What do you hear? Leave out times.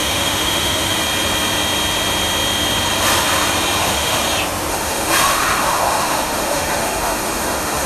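Brother 217 CNC tapping center running on a test cycle: a steady mechanical hum with several high, even whines, broken by a few sharp clunks.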